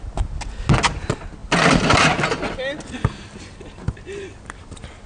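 A basketball thudding and bouncing, with a louder rattling clatter about one and a half seconds in as the ball strikes the hoop on a missed dunk attempt.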